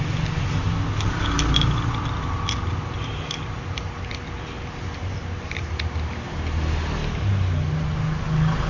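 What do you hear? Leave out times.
Small plastic clicks and rattles from a phone holder bracket being handled and fitted together.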